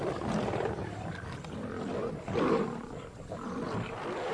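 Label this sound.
lion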